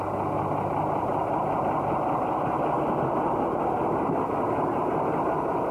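Truck engine running steadily, a constant low engine noise with no change in pace.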